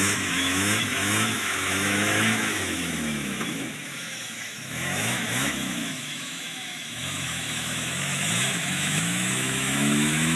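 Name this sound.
jeep engine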